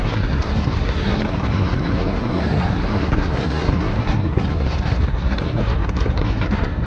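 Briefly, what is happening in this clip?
Rental go-kart running at racing speed, heard from a camera mounted on the kart: steady engine noise mixed with heavy wind buffeting on the microphone.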